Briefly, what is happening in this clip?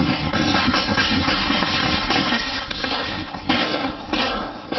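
Scattered gunshots.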